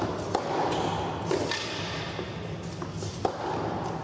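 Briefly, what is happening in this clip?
Tennis balls struck by rackets and bouncing on an indoor hard court: a few sharp, separate knocks that ring briefly in a large hall, over a steady low hum.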